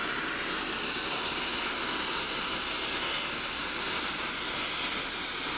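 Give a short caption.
Oxyacetylene torch flame hissing steadily as it preheats an aluminum cylinder head for welding.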